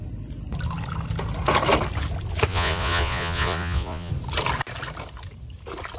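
Water splashing and sloshing in a metal basin as hands rub and turn mangoes in it to wash them. The splashing is loud and busy at first, then drops suddenly a little over halfway through to quieter, separate splashes.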